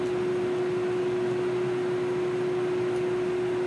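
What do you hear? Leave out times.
Steady one-pitch electrical hum over room hiss, with a few faint light ticks as a screwdriver turns a small screw into the deadbolt cylinder housing.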